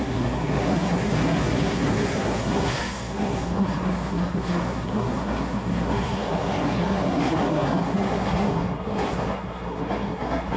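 HO scale model freight train led by a model EMD GP38-2 diesel running along the layout track: steady running noise of the locomotive's motor and the cars' wheels on the rails.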